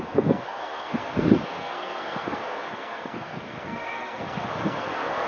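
A faint, brief cat meow about four seconds in, over a steady low outdoor hiss, with a few short soft noises in the first second and a half.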